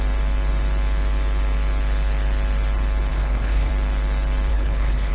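Steady low electrical mains hum with faint static hiss underneath, unchanging throughout.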